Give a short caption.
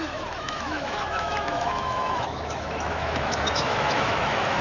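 Basketball game crowd: many overlapping voices and shouts.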